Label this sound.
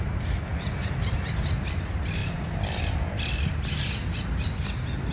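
parakeet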